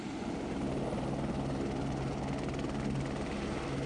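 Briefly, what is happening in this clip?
Airbus H125 helicopter running close by as it hovers and lifts off: a steady turbine-and-rotor drone with a fast low rotor beat.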